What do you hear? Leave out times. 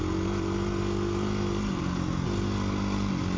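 KTM 350 EXC-F's single-cylinder four-stroke engine running hard under way on a dirt road, its pitch held mostly steady.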